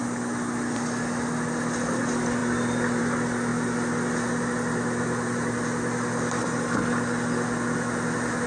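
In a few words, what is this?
microwave oven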